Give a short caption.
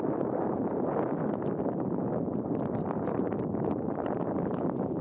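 Wind buffeting the microphone in a steady rush, with many small clicks and clinks of metal harness hardware being clipped and handled.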